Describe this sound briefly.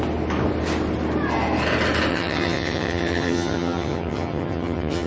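Steady mechanical hum with a constant low pitch.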